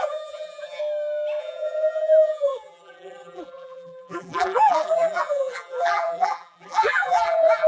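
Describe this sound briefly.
A pit bull, chihuahua and Pomeranian mix dog howls with its head thrown back: about five long, wavering howls with short breaks between them.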